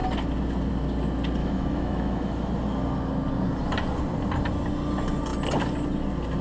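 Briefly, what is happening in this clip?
Excavator engine running steadily under working load, with a hydraulic tone that comes and goes as the grab moves. Over it come scattered cracks, knocks and clatters of timber and stone rubble being broken and shifted.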